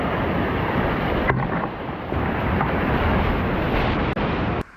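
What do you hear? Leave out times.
Loud rushing whitewater of a river rapid heard from a kayak, with wind buffeting the camera microphone.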